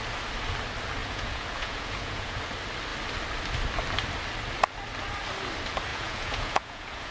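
Burning garage crackling: a steady rushing noise with scattered small pops and a low rumble underneath. Two sharp cracks stand out, about four and a half and six and a half seconds in.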